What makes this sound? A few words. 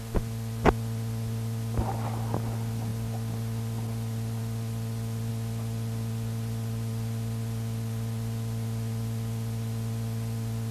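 mains hum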